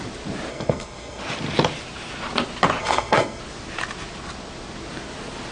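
A rigid cardboard gift box being handled and opened: a few sharp light clicks and taps, the loudest a little after three seconds in, with soft rustling at the start.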